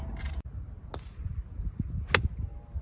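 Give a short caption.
Wind rumbling on the microphone.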